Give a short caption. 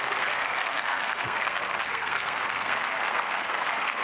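Applause from many members of parliament clapping steadily.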